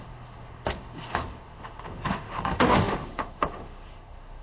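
Several sharp knocks and a short rattling clatter of hard objects being handled, loudest a little past the middle, over a steady low hum like an idling vehicle.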